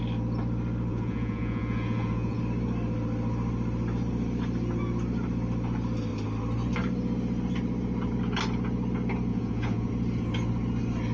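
JCB 3DX backhoe loader's diesel engine running steadily as the backhoe digs and swings soil into a tractor trolley, with a few sharp knocks and clanks. The loudest knock comes about eight and a half seconds in.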